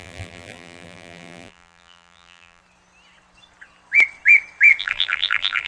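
Low outdoor background noise that cuts off abruptly about one and a half seconds in. Near the end comes a quick series of high, bird-like chirps: three short level notes, then a faster run of notes.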